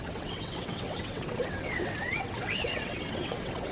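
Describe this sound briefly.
A small creek running and splashing over rocks.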